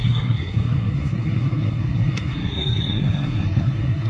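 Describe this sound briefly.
Steady low outdoor rumble.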